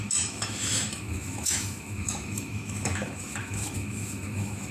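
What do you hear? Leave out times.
Small screwdriver working small countersunk screws out of a stove fan's metal motor bracket: scattered light metallic clicks and clinks.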